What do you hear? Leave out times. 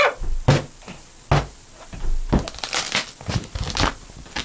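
A stretched painting canvas on a wooden frame being handled right at the microphone.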